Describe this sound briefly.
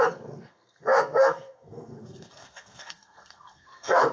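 Dogs playing.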